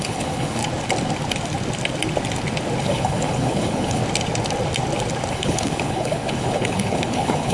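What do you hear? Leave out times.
Underwater ambience over a shallow coral reef, heard through a camera's waterproof housing: a steady muffled rush of water with scattered sharp clicks and a few louder knocks.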